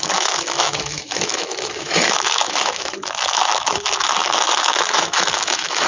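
Thin clear plastic jewellery packet crinkling as hands open it and pull out a necklace: a busy run of crackles, heaviest in the middle.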